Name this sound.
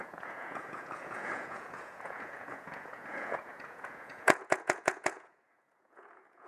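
paintball marker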